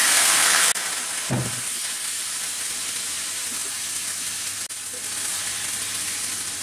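Raw chicken pieces dropped into hot oil and ghee over a high flame: a loud burst of sizzling that settles about half a second in to a steady, slightly quieter frying sizzle while a spatula turns the pieces.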